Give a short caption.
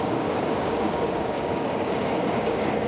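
Class 33 diesel locomotive's Sulzer eight-cylinder engine running steadily as the train moves, heard from a carriage window.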